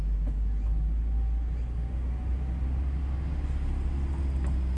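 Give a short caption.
Mazda MX-5 Miata driving slowly with its top down: a steady low engine and road rumble.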